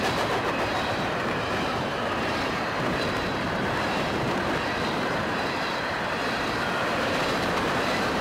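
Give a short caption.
Freight train passing close at about 49 mph.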